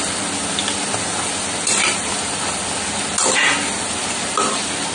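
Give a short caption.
Urad dal vadas frying in a steel kadai of hot oil, a steady sizzle, as they are turned with a metal spatula.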